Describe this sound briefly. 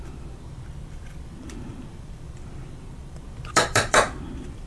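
Small metal tweezers scraping and clicking as they dig into the pitch potting around a radio power transformer's lead wire. The scraping is faint.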